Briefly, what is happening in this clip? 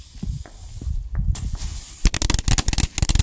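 A fuse hisses.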